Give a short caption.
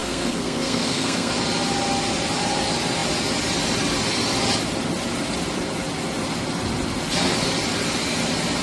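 Sumitomo Finetech KSL-12 CNC double column surface grinder running, with a steady machine hum.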